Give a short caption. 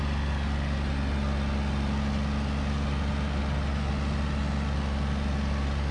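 John Deere 5045 tractor's diesel engine running steadily at an even pitch, pulling a 16-disc harrow.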